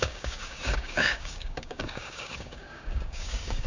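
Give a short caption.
Scattered clicks and knocks with short bursts of rustling: hand work under a car, handling tools and a plastic sheet while getting set to undo the oil drain plug.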